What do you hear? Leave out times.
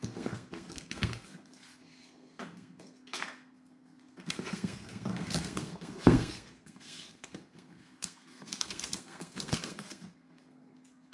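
A cardboard box being handled and opened by hand.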